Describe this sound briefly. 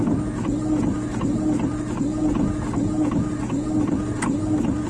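Epson XP-255 inkjet printer printing.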